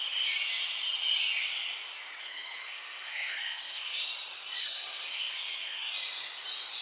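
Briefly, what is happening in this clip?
Many birds chirping and singing at once in a dense, unbroken chorus of short overlapping calls, over a steady background hiss.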